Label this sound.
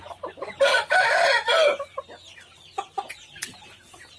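rooster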